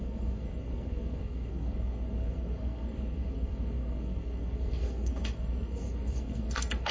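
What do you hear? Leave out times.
Steady low background hum.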